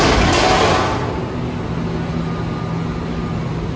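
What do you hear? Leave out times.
Front-end loader garbage truck's diesel engine running under hydraulic load as its forks raise a dumpster over the cab.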